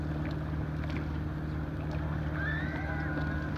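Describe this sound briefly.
Boat's outboard motor running steadily at trolling speed, with a few light clicks and knocks scattered through.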